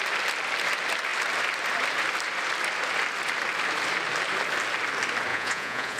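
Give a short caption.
A large audience applauding.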